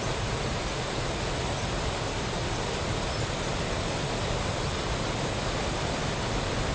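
Steady outdoor riverside ambience: an even hiss with a low rumble underneath and no distinct events.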